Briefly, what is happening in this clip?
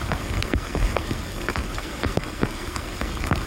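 Rain falling.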